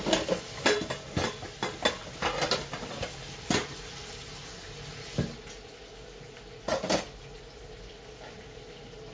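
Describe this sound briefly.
Kitchen pots, dishes and utensils clattering: scattered clinks and knocks, about a dozen clusters, over a faint sizzle of food frying.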